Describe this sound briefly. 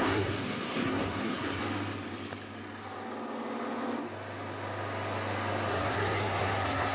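Lathe motor running with a steady hum while a turning tool cuts and scrapes the spinning wooden dolçaina body.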